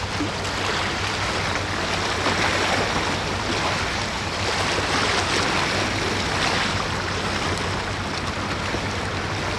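Sea water washing and rushing, swelling and easing every couple of seconds, over a steady low hum.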